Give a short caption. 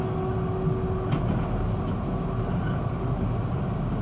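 Toronto subway train running along the track, heard from inside the lead car: a steady low rumble of wheels on rail.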